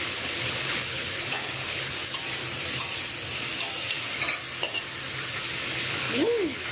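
Sliced bamboo shoots stir-frying in a wok: a steady sizzle with a metal spatula scraping and tossing the food against the pan. Near the end a brief tone rises and falls.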